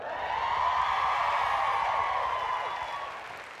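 Studio audience applauding, swelling within the first second and dying down toward the end.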